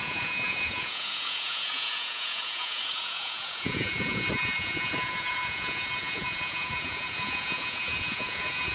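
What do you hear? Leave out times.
Angle grinder running steadily with a high whine while a flat steel bar is held against its spinning grinding wheel. The grinding noise swells and eases many times as the bar is pressed on and worked against the wheel.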